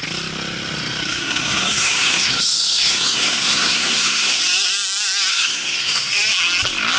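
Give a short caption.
Kawasaki KX450F motocross bike's single-cylinder four-stroke engine ridden hard under throttle, with wind noise on the microphone.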